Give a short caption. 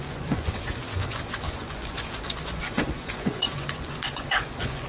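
Mashed banana and rolled oats being stirred in a ceramic bowl by hand and with a fork: faint soft mixing with scattered light clicks of the fork against the bowl.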